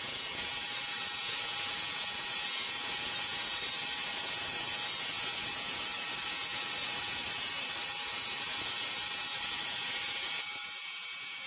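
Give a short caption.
Fadal CNC vertical machining center surfacing plastic with a two-flute ball end mill: a steady high-pitched spindle whine with the hiss of the cut.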